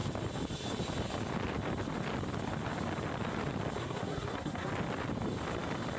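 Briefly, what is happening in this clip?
Eurocopter EC120 Colibri helicopter running on the ground with its main rotor turning: a steady mix of turboshaft and rotor noise.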